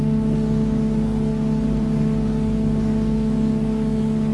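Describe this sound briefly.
Steady hum made of several constant tones over even hiss, with no change in pitch or level: background noise of the old cinefilm transfer, not the sound of the aircraft.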